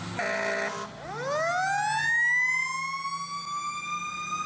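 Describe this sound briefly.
Fire truck siren winding up slowly to a high wail and coasting back down.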